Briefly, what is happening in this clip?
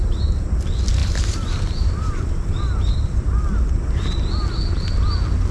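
Cat purring while its belly is stroked, a steady low rumble.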